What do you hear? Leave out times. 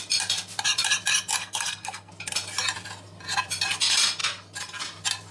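Stainless-steel saucepan and metal utensil clinking and scraping as caramel is made and poured into a metal ring cake pan.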